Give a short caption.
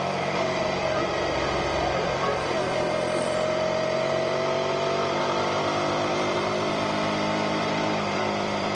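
Motorcycle engine running under way.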